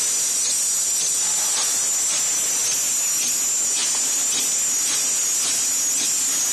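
NYS-800 double-twist candy wrapping machine running: a steady high hiss with faint clicks repeating about every half second.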